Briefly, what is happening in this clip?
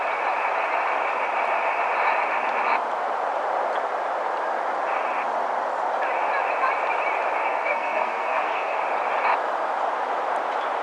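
Airband scanner radio.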